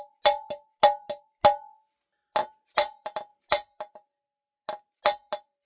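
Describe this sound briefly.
Hammer tapping a new ball bearing into a motorcycle wheel hub, metal on metal, each tap ringing briefly.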